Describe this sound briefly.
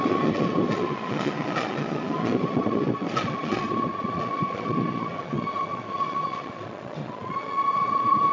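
Passenger coaches of a steam-hauled train rolling past over pointwork, with a steady rumble and wheels clicking over rail joints.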